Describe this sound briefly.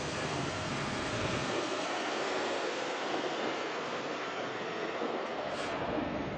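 Airbus A400M Atlas's four TP400 turboprops on a low landing approach.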